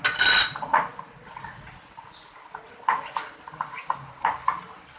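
A steel spoon clinking against glass bowls: one loud clink about half a second in, then from about three seconds a run of short, light clinks and scrapes as the spoon stirs thick icing-sugar and water paste in a glass bowl.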